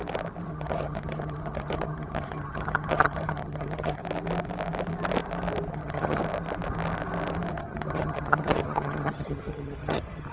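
Rattling and knocks of a child's bicycle rolling over rough concrete, picked up by a camera mounted on its handlebars, with wind on the microphone and a steady low hum that stops about nine seconds in.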